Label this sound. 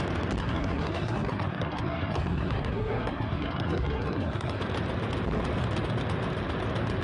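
machine gun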